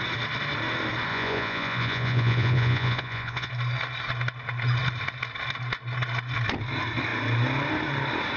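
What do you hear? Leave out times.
Dirt race car engine at racing speed, rising and falling in pitch over and over as the throttle is opened and lifted through the laps, heard from a camera on the front suspension.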